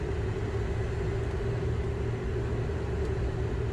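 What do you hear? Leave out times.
Cockpit noise of a Learjet 60XR business jet on final approach with gear down and full flaps: a steady rush of airflow and engine noise with a low rumble and a steady hum.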